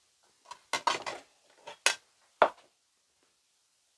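White ceramic plate clattering as it is handled: a short cluster of knocks about a second in, then a few sharper single clinks, the loudest about two and a half seconds in.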